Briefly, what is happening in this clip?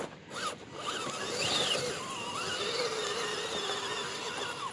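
RC rock crawler's electric motor and gears whining, the pitch wavering up and down with the throttle as it crawls over rocks.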